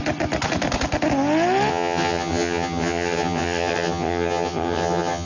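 Turbocharged 2JZ inline-six of a Toyota Supra MK4 crackling with a rapid string of exhaust pops. About a second in, the revs climb and then surge up and down again and again, as though bouncing off the rev limiter, while the car spins its rear tyres in a burnout with flames from the exhaust.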